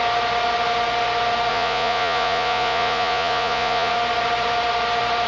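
AquaFog HRSM mobile fogger running: its fan and atomizer motor give a steady whine over an even rush of air as it propels fog.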